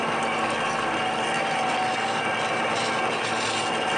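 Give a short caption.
Metal lathe parting off a large rusty steel cylinder with a hand-ground cobalt parting tool: a steady scraping cut over the lathe's running hum.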